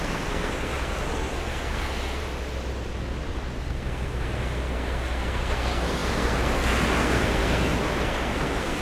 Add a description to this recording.
On the beach, Sound of the waves, Zoom H6 +Rode NT4